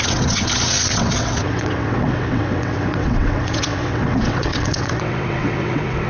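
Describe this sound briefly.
Plastic zip-top bag crinkling and rustling as seasoning is shaken into it and the bag is handled, with bursts of crackle.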